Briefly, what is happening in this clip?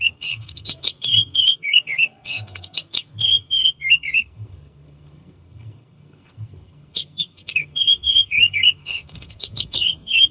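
Orange-headed thrush (anis merah) singing.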